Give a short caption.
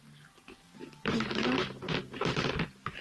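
Hands handling craft supplies in a clear plastic storage box.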